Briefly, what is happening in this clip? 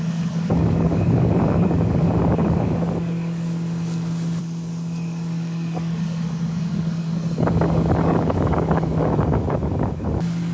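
Outboard motor of a Zodiac inflatable boat running at a steady speed, a steady low hum. Spells of wind rushing on the microphone and water noise come and go, starting and stopping abruptly several times.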